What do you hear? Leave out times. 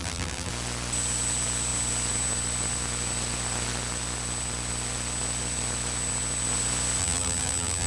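Steady electrical hum and static hiss from a faulty recording chain, with no speech.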